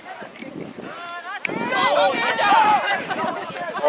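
Several voices calling and shouting at once across a rugby pitch, quieter at first and busier from about one and a half seconds in, with a single sharp knock about one and a half seconds in.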